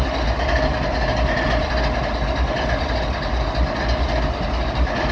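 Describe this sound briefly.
GE ES44AC diesel-electric locomotive idling: its GEVO-12 V12 diesel engine runs with a steady low rumble and a steady whine over it.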